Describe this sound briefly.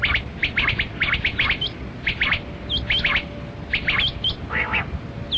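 Rain quail (kali kirak batera) calling.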